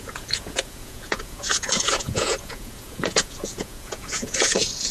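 Folded paper sheets rustling and crinkling with scattered light clicks and taps as hands work needle and thread through them to sew a book's signatures. Two short, louder rustles stand out, about one and a half seconds in and near the end.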